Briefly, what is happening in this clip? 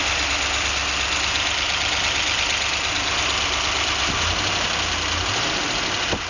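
A 1963 Corvette's 327 small-block V8 runs freshly fired.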